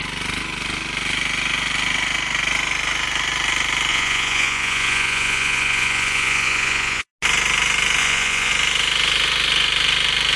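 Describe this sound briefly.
Engine of a Yağmur YET-510 walk-behind rotary tiller running steadily under load as its tines churn soil.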